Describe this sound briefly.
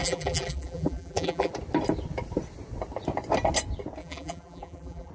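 Irregular small metallic clicks and clinks as an 8mm bolt with lock washer and flat washer is fitted by hand through a metal running-board mounting bracket into a clip-on nut on the pinch weld and turned finger tight.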